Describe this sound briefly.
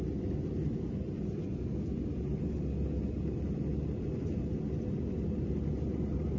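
Steady low rumble of an Airbus A320 in flight, engine and airflow noise as heard inside the passenger cabin.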